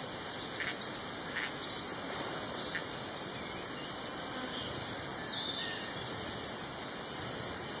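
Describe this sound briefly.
Rainforest insect chorus: a steady, high-pitched buzzing drone with a fast pulse.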